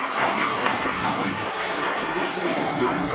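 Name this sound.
jet aircraft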